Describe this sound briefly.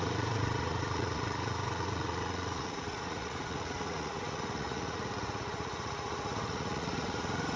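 Continuous rolling noise of a mountain bike being ridden, a steady rumble and hiss picked up by the bike-mounted camera.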